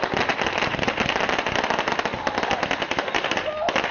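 Fireworks crackling overhead: a dense, continuous run of rapid sharp pops and bangs that stops just before the end.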